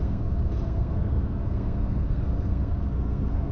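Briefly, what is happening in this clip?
Car ferry's engines droning steadily: a continuous low rumble with a few steady humming tones, heard from the ship's deck while under way.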